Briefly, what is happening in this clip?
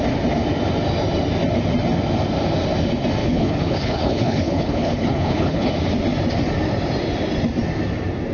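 Freight train's empty flat wagons rolling past.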